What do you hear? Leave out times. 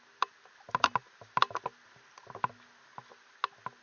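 Footsteps on the loose cobbles of a shallow stony stream bed.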